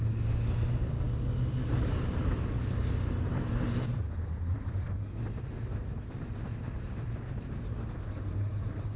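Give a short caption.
Suzuki GSF1200 Bandit's inline-four engine running at low road speed, its pitch shifting as the throttle opens and closes, with wind rushing past.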